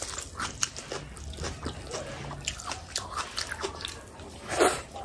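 Close-miked eating of curry: wet chewing and mouth clicks, many small smacks in quick succession, with one louder wet smack near the end.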